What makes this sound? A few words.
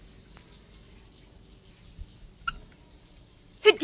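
sneeze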